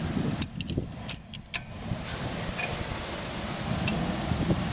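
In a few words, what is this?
wrench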